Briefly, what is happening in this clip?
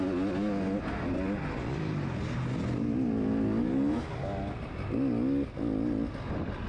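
Enduro motorcycle engine heard up close from the rider's own bike, its pitch rising and falling over and over as the throttle is worked and gears are changed on a rough dirt track.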